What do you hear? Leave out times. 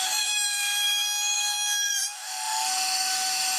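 Electric router mounted under a router table running at full speed, a steady high whine with many overtones, as its red bearing-guided bit cuts a profile along a pine board fed against the fence.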